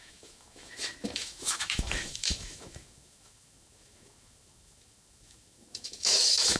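Pet rabbit scuffling and scratching about on the floor: a spell of light scrapes and knocks, then a louder rustling scrape near the end.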